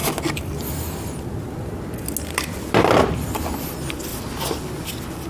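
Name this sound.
wire cutters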